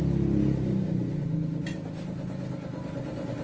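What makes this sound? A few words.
engine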